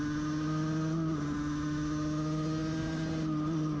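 Aprilia 50cc moped's two-stroke engine, fitted with an aftermarket exhaust, running at steady revs under way. Its pitch rises slightly once or twice.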